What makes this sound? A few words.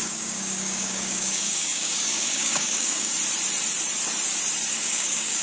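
moulding machine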